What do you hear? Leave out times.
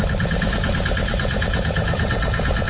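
Fishing boat's engine running steadily at a low, even pace, with a fast rhythmic chug.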